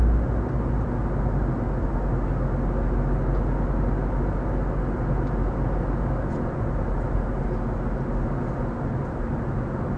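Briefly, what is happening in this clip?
Car driving along a street, heard from inside the cabin.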